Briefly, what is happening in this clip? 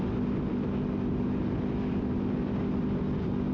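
Trophy truck's engine running at steady high revs at speed over a dirt road, over a rush of wind and tyre noise.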